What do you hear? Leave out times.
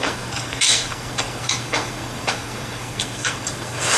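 Close-up eating sounds: a person chewing noodle soup.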